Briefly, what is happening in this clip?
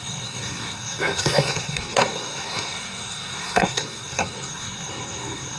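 Crickets chirping steadily in the night, a continuous high-pitched trill.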